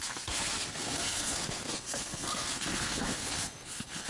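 Fabric and nylon rustling as a padded rod case and a backpack are handled, with a few light knocks and clicks.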